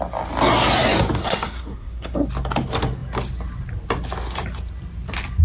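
Sliding blade carriage of a paper trimmer run along its rail, cutting through a laminated sheet: one short swish about half a second in. Then light clicks and rustling as the cut plastic card is handled, and a soft thump near the end.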